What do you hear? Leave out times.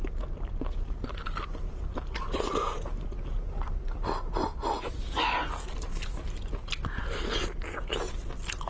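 Close-miked wet chewing, lip smacking and sucking of braised beef bone marrow pulled from the bone.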